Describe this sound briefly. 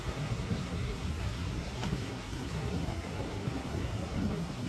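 Surf breaking on a sand beach, heard as a steady low rumbling wash, with wind buffeting the microphone.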